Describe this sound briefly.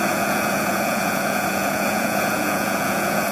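Steady rushing noise of a gas burner heating a steel-pipe crucible of scrap lead from below, with a constant low hum under it.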